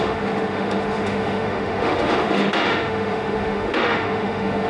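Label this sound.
frying pan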